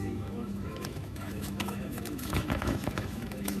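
Trading cards and their packets being handled: a string of soft clicks, taps and rustles through the middle, over a faint steady hum.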